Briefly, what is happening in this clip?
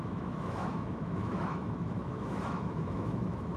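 Steady road and engine noise of a car driving along, heard from inside the cabin.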